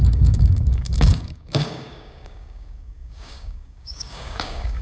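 Wheeled hard-shell flight case rolling on a concrete floor with a low rumble, then two thuds about half a second apart as it is set down upright, followed by a few faint clicks.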